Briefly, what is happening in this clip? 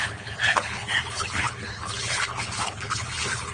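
Water splashing and sloshing in a plastic tub as a French bulldog sits and shifts about in it, in irregular splashes.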